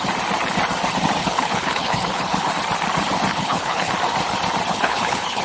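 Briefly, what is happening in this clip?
Steady running noise inside a passenger train coach as the train moves along, with a faint high tone a few times.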